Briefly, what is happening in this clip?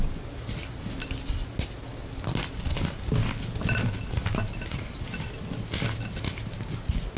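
Hands crushing and crumbling blocks of reformed gym chalk in a ceramic bowl: dry crunching and crackling with scattered sharp clicks.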